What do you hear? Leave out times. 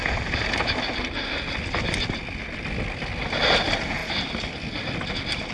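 Mountain bike rolling fast down a dry dirt singletrack, its knobby tyres rumbling over the ground and the bike clattering over small bumps, with wind buffeting the body-mounted action camera's microphone.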